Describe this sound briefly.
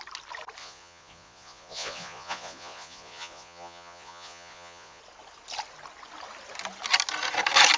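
Canoe paddle strokes in a shallow creek.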